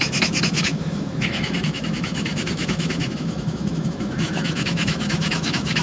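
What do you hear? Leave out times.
Colored pencil shading back and forth on paper: faint, rapid scratching in several spells.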